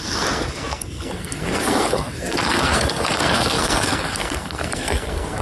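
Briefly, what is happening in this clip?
Wood campfire burning on bare ground.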